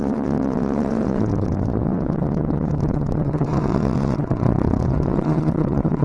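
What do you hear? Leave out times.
KTM 1290 Super Duke R's 1301 cc V-twin under way on track, mixed with wind noise.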